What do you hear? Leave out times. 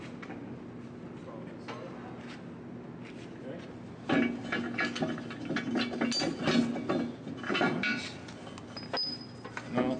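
Hammer striking a steel punch to drive a pin out of a planter's two-point hitch.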